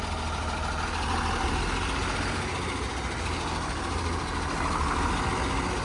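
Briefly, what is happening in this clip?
Heavy diesel engines of a Tata tipper truck and a JCB 3DX backhoe loader running steadily.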